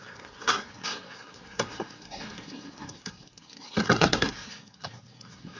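A few sharp metal clinks from a stainless steel pot lid, then a quick run of knocks and scrapes from a wooden spoon stirring rice in water in the pot, about three and a half seconds in.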